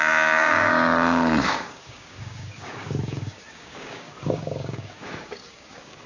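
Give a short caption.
Cape buffalo cow bellowing in distress while pinned down by lions.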